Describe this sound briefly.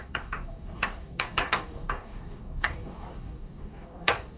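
Chalk tapping on a blackboard while an equation is written.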